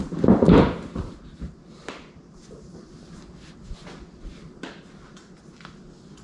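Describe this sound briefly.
Handling noise from camera equipment and cases.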